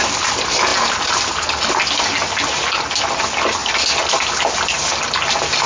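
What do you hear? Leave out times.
A litter of puppies lapping and eating together from a shared feeder: a busy, continuous wet lapping and slurping with many small clicks.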